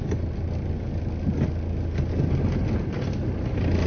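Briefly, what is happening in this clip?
Car engine and road noise heard from inside the cabin while driving slowly through town: a steady low hum.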